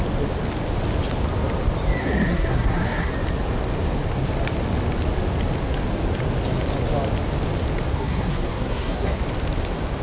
(description in English below)
Op de scooters na is dit een heel rustig hofje, de scooters gebruiken deze plek als sluiproute. Veel mensen vinden het geluid van de scooters storend, wellicht vanwege de associatie met het soms roekeloze rijgedrag in Amsterdam.
Beside the scooters that pass by, this is a very quiet courtyard, the scooters use this street to squeeze the way. Many people find the sound of scooters disturbing, perhaps because of its association with the sometimes reckless driving in Amsterdam.